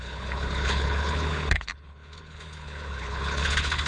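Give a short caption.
Heavy machine's diesel engine running hard, heard from inside its caged cab, with a clatter of machinery and brush. The higher noise falls away sharply a few times and builds back. Several sharp clanks are mixed in.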